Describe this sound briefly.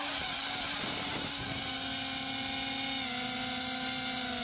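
The four brushless motors and propellers of an FPV250 quadcopter whining in flight, picked up by the camera on the drone itself.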